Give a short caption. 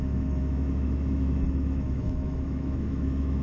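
Bobcat E42 mini excavator's diesel engine running steadily, heard from inside the cab, with a fainter higher whine coming and going several times as the boom and bucket are worked.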